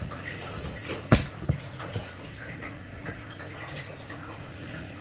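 Darts striking a dartboard: three sharp knocks, the loudest at the start, another about a second and a half later and a lighter one just after it, over a faint steady low hum.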